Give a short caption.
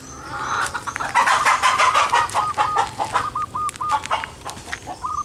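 Zebra doves cooing in long, rapid trains of short staccato notes, repeated phrase after phrase.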